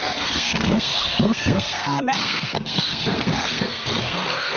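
Cordless drill backing out rusty screws, the motor running hard with a whine that rises and falls, stopping briefly about two seconds in and cutting off at the end.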